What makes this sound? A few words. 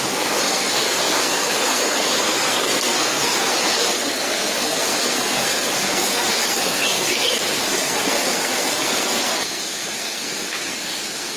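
stream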